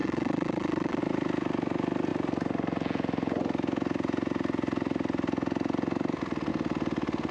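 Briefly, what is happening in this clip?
Dirt bike's single-cylinder engine running steadily at low revs as the bike is ridden slowly, heard from on board.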